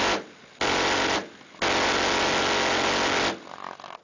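Minigun firing in sustained bursts, each a continuous buzzing stream of shots: a short burst at the start, a longer one about a second in, and a long burst of almost two seconds that stops about three and a half seconds in.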